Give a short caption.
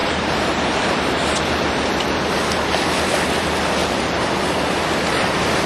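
Steady rush of water along the hull and wind on the microphone aboard an old diesel pilot cutter under way, with a low engine drone underneath.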